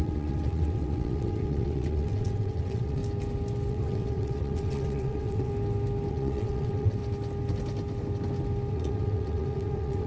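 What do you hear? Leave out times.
Airbus A319 cabin noise on the landing rollout, decelerating after touchdown: a heavy, steady rumble from the wheels on the runway under several steady whining engine tones that sink slowly in pitch as the engines wind down.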